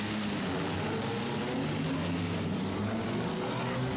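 Six-cylinder demolition derby car engines running and revving together, loud and continuous.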